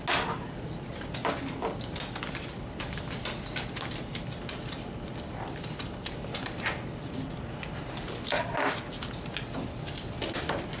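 Scattered light clicks, taps and rustles from people sorting cards at tables, with two louder knocks, about half a second in and about eight and a half seconds in.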